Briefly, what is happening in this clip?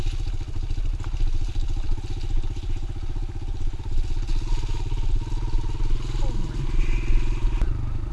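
Kawasaki KLX 140L dirt bike's single-cylinder four-stroke engine running steadily at trail-riding throttle, heard from on the bike.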